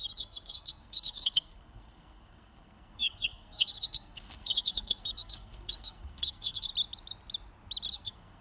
Sound effects > Animals
Wood Sandpiper Bird Calls 2
Recorded in springtime in a Brisbane, suburban backyard on a Zoom H4n Pro.